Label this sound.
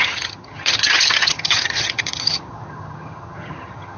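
spray paint can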